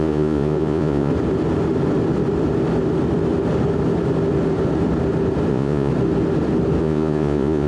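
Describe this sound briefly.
Cabin noise of a De Havilland Canada Dash 8 Q400's Pratt & Whitney PW150A turboprop engines at taxi power: a steady drone with several held tones, heard from inside the cabin.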